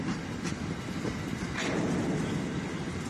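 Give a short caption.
Freight train of covered hopper wagons rolling past: a steady rumble of steel wheels on rail.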